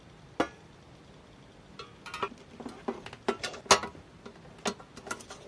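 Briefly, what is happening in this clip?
A series of small, sharp clicks and taps of hard parts being handled.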